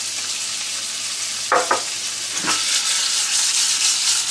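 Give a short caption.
Diced bacon sizzling in hot olive oil in a nonstick frying pan.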